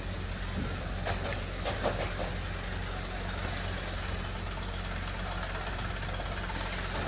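Steady outdoor amusement-park background noise with a low rumble, faint clatter and voices about one and a half seconds in, and brief hisses near the middle and near the end.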